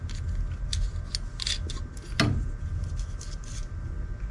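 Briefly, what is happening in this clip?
Light metal clicks and small scrapes as a lock nut is spun by hand onto a screw through an aluminium bracket plate, with nylon washers and an aluminium tube spacer on the screw. The clicks come irregularly.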